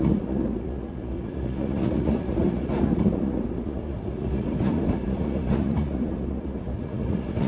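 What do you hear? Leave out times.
East Coast Mark 4 passenger coaches rolling past along the platform, wheels clacking over rail joints in a repeated rhythm over a steady rumble, growing louder through the run.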